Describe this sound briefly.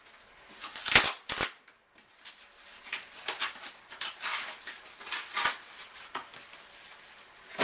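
Cardboard shipping mailer being torn open by hand: a string of sharp rips, snaps and rustles.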